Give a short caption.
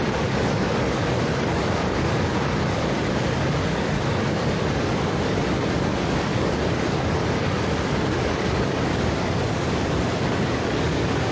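Steady, unbroken rushing of the Velo de Novia waterfall at El Chiflón.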